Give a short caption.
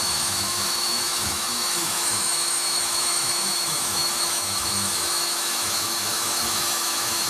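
A DeWalt 18-volt cordless drill running steadily with a high whine, spinning a mahogany strip down through a steel dowel plate, which shaves it into a round dowel.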